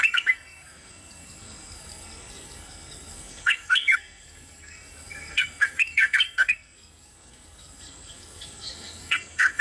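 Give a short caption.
A caged decoy bulbul (merbah) singing its lure call.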